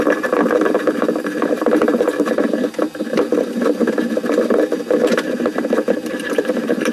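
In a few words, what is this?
machine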